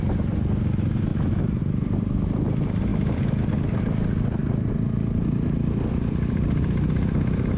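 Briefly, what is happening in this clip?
TVS Apache RR310's single-cylinder engine running at a steady cruise while being ridden.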